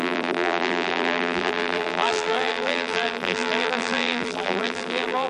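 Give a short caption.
A pack of late model stock cars racing around a short oval, their V8 engines running together.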